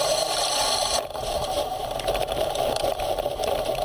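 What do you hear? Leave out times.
Small air-cooled engine on a motorized off-road skate running steadily under way.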